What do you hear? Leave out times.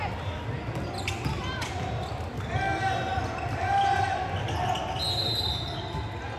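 Basketball game on a hardwood gym floor: a ball bouncing as it is dribbled, and many short sneaker squeaks as players cut and stop. Background voices echo in the large gym.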